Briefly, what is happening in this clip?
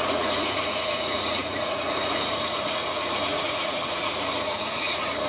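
Band saw running and cutting through a wooden board along a gradual curve.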